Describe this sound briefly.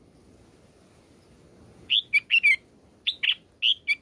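Red-whiskered bulbul chirping in short, sharp notes.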